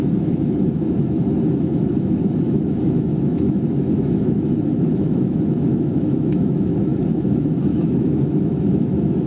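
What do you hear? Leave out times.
Steady low rumble of an Airbus A320-214's two CFM56-5B engines and airflow, heard from inside the passenger cabin.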